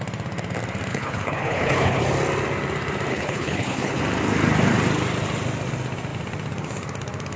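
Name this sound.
vehicle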